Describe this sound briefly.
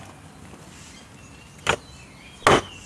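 Plastic engine air filter box lid of a Kia Cerato/Forte being pressed down and its clips snapped shut.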